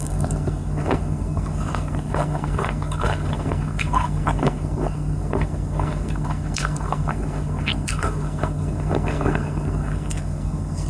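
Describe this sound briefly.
Biting and chewing firm slices of R2E2 mango: irregular crisp crunches with chewing between them.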